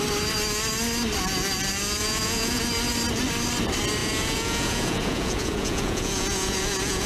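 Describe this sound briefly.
Vortex 125cc two-stroke shifter kart engine running hard on track, its pitch climbing and dropping over and over as the kart accelerates, shifts gears and slows for corners.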